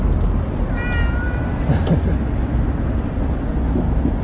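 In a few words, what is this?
cat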